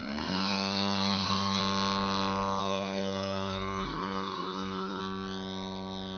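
Twin-cylinder 100cc DLE gas engine of a giant-scale RC Super Decathlon running at high throttle and spinning a 28-inch propeller. The pitch climbs quickly in the first half-second, then the engine holds a loud, steady note.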